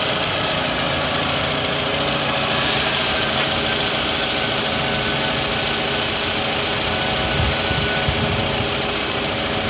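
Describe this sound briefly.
Toyota Camry 2.4-litre VVT-i inline four-cylinder engine idling steadily.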